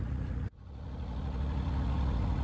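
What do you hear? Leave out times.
Kioti CK2610 compact tractor's three-cylinder diesel engine running steadily while it carries a stack of pallets on its forks.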